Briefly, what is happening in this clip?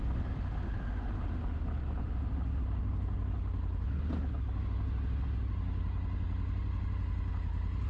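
A motor vehicle driving, its engine running steadily with a heavy low rumble and a faint whine that slowly rises and falls in pitch.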